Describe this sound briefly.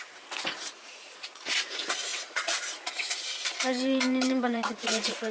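Metal spoon clinking and scraping against a steel plate of rice, with many short irregular clicks.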